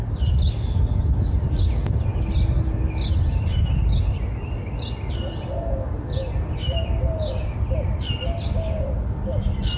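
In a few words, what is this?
dove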